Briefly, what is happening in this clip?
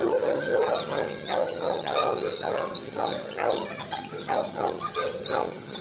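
Many shelter dogs barking at once in overlapping, unbroken chorus, mixed with high yips and whines.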